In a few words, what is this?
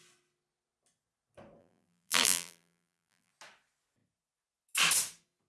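nail gun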